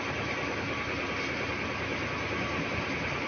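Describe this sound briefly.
Steady low drone of a large ship's engines.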